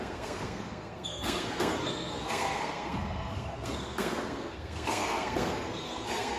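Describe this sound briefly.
Squash rally.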